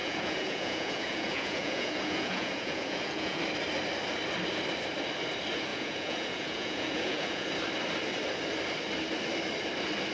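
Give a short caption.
Coal wagons of a freight train rolling past at close range: a steady rumble with a faint high wheel squeal and occasional sharp clanks.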